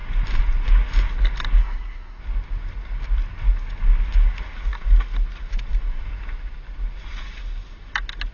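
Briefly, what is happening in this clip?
Mountain bike riding down a dirt forest trail, heard from a helmet-mounted camera: wind rumbling on the microphone, tyres rolling over dirt, and the bike rattling, with sharp knocks over bumps.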